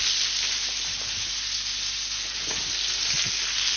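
Kidneys sizzling in a hot stainless pan: a steady frying hiss, with a couple of soft knocks about three seconds in.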